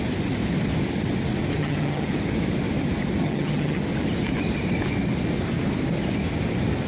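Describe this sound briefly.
Steady low rumbling outdoor background noise, even throughout with no distinct events.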